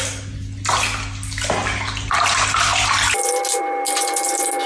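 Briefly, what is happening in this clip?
Water sloshing and splashing in a plastic basin as a hand scoops it over a cat being bathed, in several short bursts over a steady low hum.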